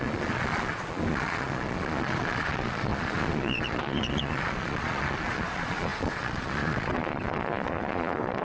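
Steady rushing noise of wind on the microphone mixed with skis sliding and scraping over packed snow while skiing down a groomed slope.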